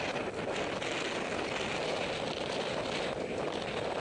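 Steady wind rush on the microphone of a camera on a moving bicycle, mixed with the rolling noise of the ride.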